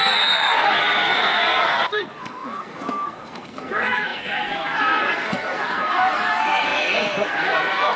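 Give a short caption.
Football crowd and sideline voices shouting and cheering together, with two long whistle blasts.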